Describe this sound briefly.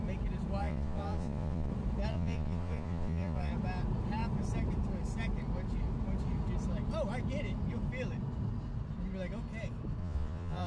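Car engine and road noise heard from inside the cabin while the car drives at track speed, a steady low rumble throughout.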